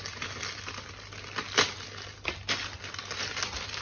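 Clear plastic bag of gold-plated plastic model kit runners crinkling and rustling as it is handled and opened, with scattered sharp ticks and clicks. The loudest click comes a little under two seconds in.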